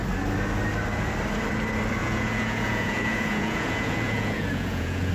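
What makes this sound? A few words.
wheel loader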